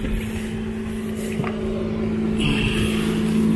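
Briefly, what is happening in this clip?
An engine hums at a steady pitch, growing gradually louder.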